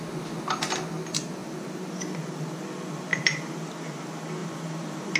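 Sharp metal clinks of steel parts being handled: a thread-milled hardened steel pin taken out of a four-jaw chuck and a nut started onto its threads, with a cluster of clinks about half a second in, two close together halfway through and one more near the end. A steady low hum runs underneath.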